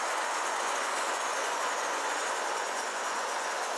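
Gauge 1 live steam model train, locomotive and coaches, running along the garden track: a steady rushing rail noise that slowly fades as the train draws away.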